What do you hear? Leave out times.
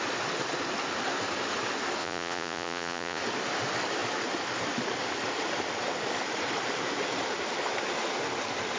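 Steady rushing of running stream water, an even noise with no breaks.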